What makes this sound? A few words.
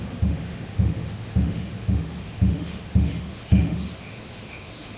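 footsteps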